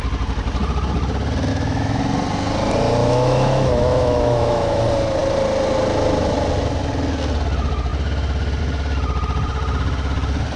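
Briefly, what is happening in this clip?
Motorcycle engine running as the bike rides along a street, its pitch rising and falling as the rider accelerates and eases off.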